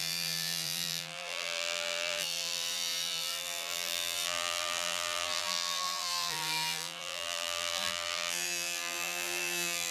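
Angle grinder with a thin cutoff wheel cutting the edge of a sheet-steel rail: a steady motor whine under a harsh grinding hiss that shifts as the wheel bites, easing off briefly twice.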